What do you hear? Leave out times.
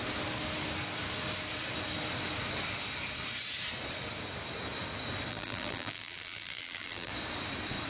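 Freight train of covered hopper cars rolling past on a curve. Its steel wheels squeal with steady high-pitched tones over the noise of the rolling cars.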